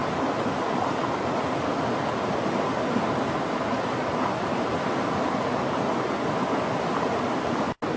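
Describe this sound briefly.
Steady, even rushing hiss of outdoor ambience with no distinct events.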